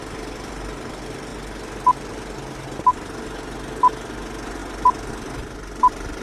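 Film-leader countdown: a short, high beep once a second, six in all starting about two seconds in, one for each number. Under them runs the steady whirring rattle of a film projector.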